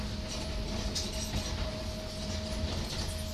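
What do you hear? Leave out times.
Hakone Tozan Railway electric train running on mountain track, heard from inside the driver's cab.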